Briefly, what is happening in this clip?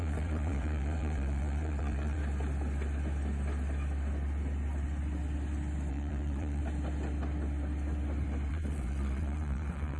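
Cat 308C mini excavator's diesel engine running steadily while the machine swings its upper structure and boom from side to side.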